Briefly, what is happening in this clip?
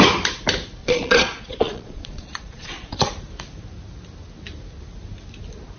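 Hard plastic cosmetic cases and lids being handled and opened.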